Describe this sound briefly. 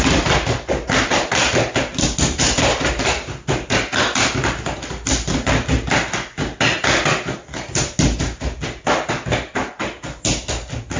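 A breath drawn in through the nose.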